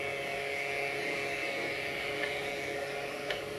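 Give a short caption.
CFR 060-DA diesel-electric locomotive running at low speed.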